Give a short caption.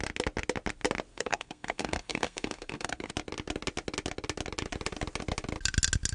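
Quick, irregular tapping and rattling on a lidded metal tin held close to the microphone.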